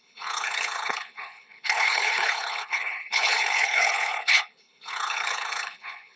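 A gorilla making a string of breathy, pitchless sounds, each about a second long, with short pauses between them.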